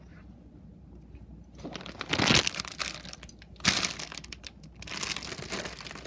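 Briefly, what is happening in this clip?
Plastic packet crinkling and rustling close to the microphone.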